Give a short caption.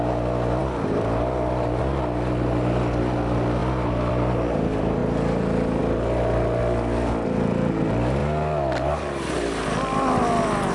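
Small engine of a motorized ski-propulsion belt-track unit running, its pitch rising and falling as the throttle is worked.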